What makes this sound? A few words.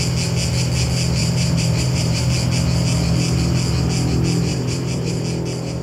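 insects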